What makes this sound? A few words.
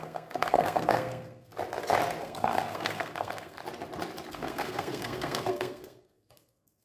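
chocolate bars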